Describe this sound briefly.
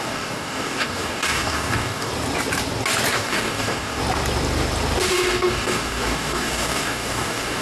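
Irregular sharp clicks and knocks of a machete working a piece of bamboo, over a faint steady background.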